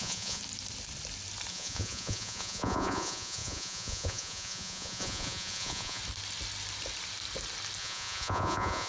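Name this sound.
frying vegetables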